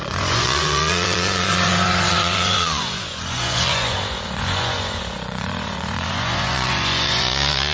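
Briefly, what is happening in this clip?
Chainsaw's small engine revving up and down over and over while cutting brush.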